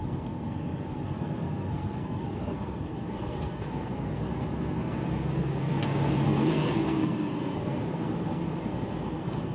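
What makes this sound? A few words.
truck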